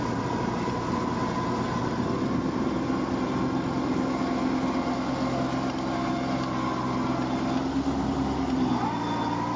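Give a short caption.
Diesel engine of a Kubota compact tractor on iron cage wheels, running under load as it works to climb out of deep paddy-field mud. The engine note drops and rises again a few times.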